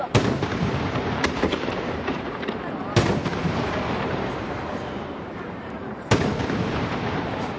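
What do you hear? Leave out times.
Aerial firework shells bursting in a display: a few separate bangs.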